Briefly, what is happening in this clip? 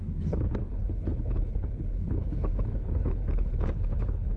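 Car moving on a city street, heard inside the cabin: a steady low rumble of road and engine noise with scattered short knocks and rattles.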